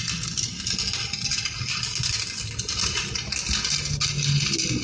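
Stick (shielded metal arc) welding arc burning on a steel pipe: a steady crackle full of quick, irregular pops.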